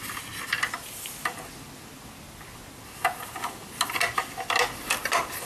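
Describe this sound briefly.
Plastic clicks and light rattles of toy train cars being handled and turned over in the hands: a Lionel John Deere set's tank car and container flatcar, with their plastic wheels, trucks and couplers.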